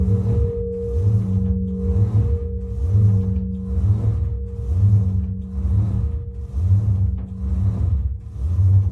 Le Bourg-Nord, Tourouvre au Perche, France - Prépotin (Parc Naturel Régional du Perche) - église
Prépotin (Parc Naturel Régional du Perche)
église - Le Glas
Normandie, France métropolitaine, France, 14 October 2020